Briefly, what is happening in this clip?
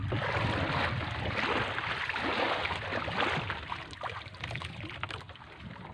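Three-ply gill net being hauled by hand over the side of a small wooden outrigger boat: scattered knocks and taps against the hull.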